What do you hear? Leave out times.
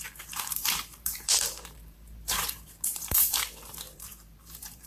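Slime squeezed and pressed by hands, giving sticky crackles, squelches and small popping air pockets in bursts separated by short quiet pauses.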